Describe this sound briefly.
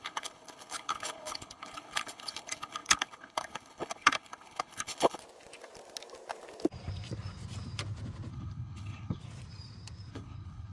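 Hands and tools working a coolant hose and its retaining clip into place in a truck's engine bay: scattered clicks, light knocks and scrapes of plastic and metal.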